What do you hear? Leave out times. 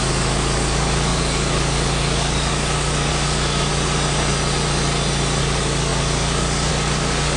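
Wood-Mizer LT15GO sawmill running on its 25 hp Kohler engine, its band blade sawing through a pine log.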